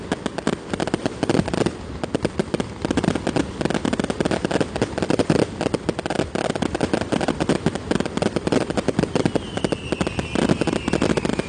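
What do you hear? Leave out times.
Aerial fireworks going off without a break: many shells bursting at once in dense, rapid bangs and crackling.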